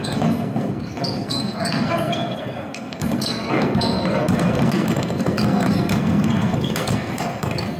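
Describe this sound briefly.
A basketball dribbled and bouncing on a hardwood gym floor during play, amid voices of players and spectators in the echoing gymnasium.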